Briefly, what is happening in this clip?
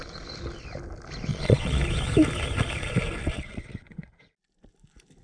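Muffled underwater rumble picked up by an action camera in its housing, with scattered sharp pops and short bubbling blips as a diver swims with a speargun.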